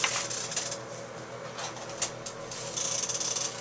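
Wig package being picked up and handled: rubbing and rustling with a few light knocks, busiest about three seconds in.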